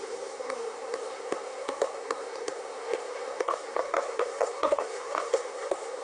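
Metal punch-down tool pushed through the cap of fermenting red grape skins: wet squishing with many small crackling pops, busiest about three and a half to five seconds in, as the cap is broken and trapped CO2 let out, over a faint steady hum.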